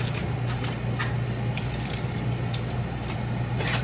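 Silicone-tipped kitchen tongs handling wet, marinated chicken pieces and setting them on a foil-lined tray: scattered light clicks and soft squishes over a steady low hum.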